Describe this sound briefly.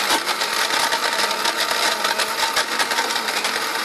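1600-watt National mixer grinder running at full speed, grinding dried turmeric to powder in its small stainless steel jar. A loud steady grinding whir whose motor pitch wavers slightly.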